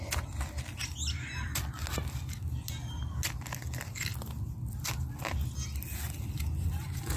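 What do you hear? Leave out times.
Hand trowel digging into soil and wood-chip mulch.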